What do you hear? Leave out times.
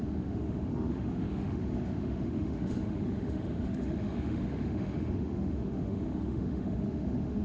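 Cabin noise inside a Waratah double-deck electric train running at speed: a steady low rumble of wheels on rail and running gear.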